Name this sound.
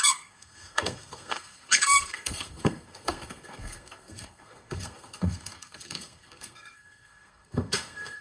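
squeaky toy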